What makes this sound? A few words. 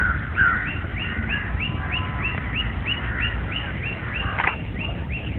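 bird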